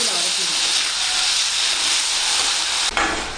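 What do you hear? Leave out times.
Chopped banana stem frying in hot ghee in a steel kadai, sizzling steadily as it is stirred with a perforated steel ladle.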